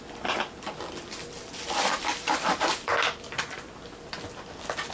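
Cardboard and plastic packaging rustling and crinkling as a throwing axe is unpacked, with a few light knocks and clicks, one of them as a small loose piece of wooden packing falls out.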